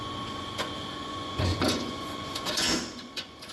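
Autoclave door lock handle being turned, with a few metal clicks and rattles, then one loud clunk about two and a half seconds in as the door is unlatched and opened.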